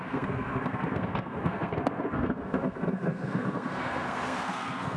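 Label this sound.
thunder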